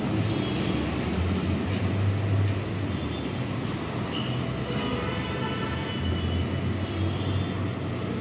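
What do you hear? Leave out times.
Steady street traffic noise: a continuous low rumble of vehicles on the road.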